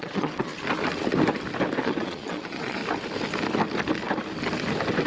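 Mountain bike tyres crunching and sliding over loose volcanic rock, with a dense run of small clicks and crackles from stones shifting under the wheels.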